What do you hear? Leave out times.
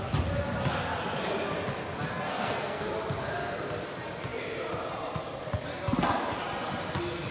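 Balls bouncing and thudding on a sports-hall floor, echoing in the large room, over continuous background chatter from many voices.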